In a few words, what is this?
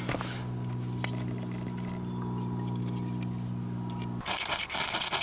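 ferro rod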